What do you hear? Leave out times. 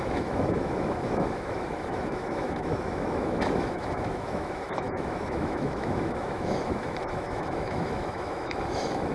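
Wind buffeting the camera microphone of a moving bicycle, a steady gusting rush, with the rumble of the tyres on a cracked asphalt path and a few faint knocks.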